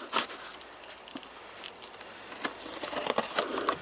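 Packing tape on a cardboard box being slit open with a blade: scratching and rustling of tape and cardboard, with a few sharp clicks, busiest near the end.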